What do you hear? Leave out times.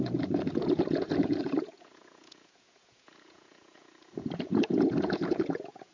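Underwater breathing of the swimmer holding the camera.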